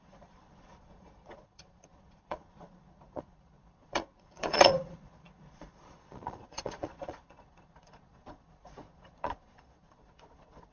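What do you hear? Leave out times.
Scattered light clicks and knocks of a new serpentine belt tensioner being worked by hand against the engine block as its locating pin is lined up with the slot.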